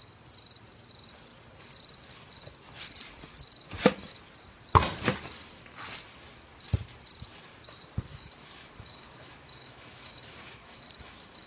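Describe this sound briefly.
Insects chirping in a steady, high, pulsing tone, with scattered knocks and thumps from someone bouncing on a net-enclosed trampoline.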